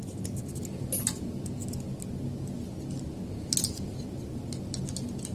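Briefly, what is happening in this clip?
Small metallic clicks and scrapes of pliers and magazine-spring wire working against a plastic Magpul anti-tilt follower as the spring's end is forced into place.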